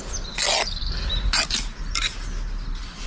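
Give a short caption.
Steel pointing trowel scraping and tapping against brick and wet mortar as joints are packed and trimmed: a string of short, irregular scrapes.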